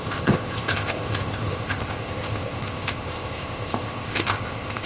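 Light clicks and small metallic clinks as hands work parts inside the open base of a Racold electric water heater, with one sharper click under half a second in, over a steady low hum.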